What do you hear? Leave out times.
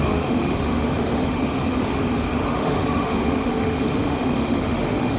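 London Underground 1992 Stock tube train running at speed, heard from inside the carriage: a steady rumble with an even hum underneath.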